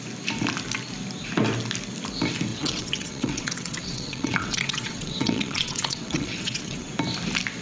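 Hands squeezing and kneading raw chicken pieces in a wet chili-and-vinegar marinade in a bowl, making irregular wet squelching sounds.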